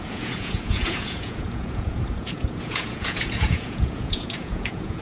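Scattered light clicks and clinks of a glass perfume bottle and its packaging being handled, with a few brief noisy strokes among them.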